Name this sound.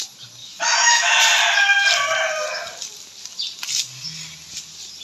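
rooster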